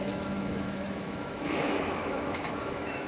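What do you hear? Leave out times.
M7150 horizontal-spindle surface grinder running: a steady hum from the wheel spindle.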